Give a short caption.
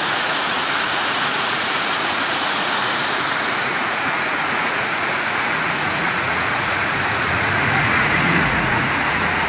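Small waterfall pouring and splashing down a sloping rock face: a steady rush of water.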